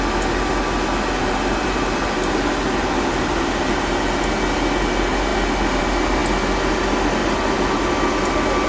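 Steady whir and hum from a powered-up CNC lathe's electrical cabinet, with its cooling fans running and a low electrical hum underneath.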